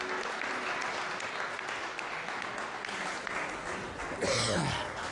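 Audience applauding, with sharp individual claps standing out over the general clapping. A brief voice cuts in about four seconds in.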